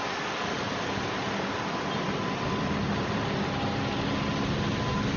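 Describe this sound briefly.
Steady road traffic on a wet road: cars passing with tyre hiss, mixed with the splashing of a large fountain.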